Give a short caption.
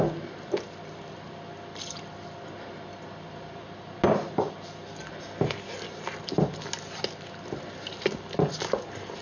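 Thick, wet cake batter being folded by hand in a mixing bowl.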